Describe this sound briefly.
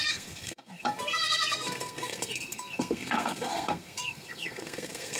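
Goats bleating.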